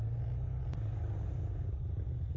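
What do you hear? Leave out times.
Sport quad (ATV) engine running under way on a rough dirt trail, its pitch rising and falling with the throttle over a steady low rumble.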